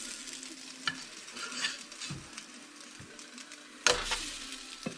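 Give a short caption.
Pizza pops sizzling in hot olive oil in a non-stick frying pan as they are set in with a plastic spatula.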